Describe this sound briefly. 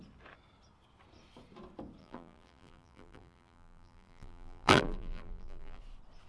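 Plastic tail light housing being pulled off a pickup's bed pillar: a few small clicks and creaks.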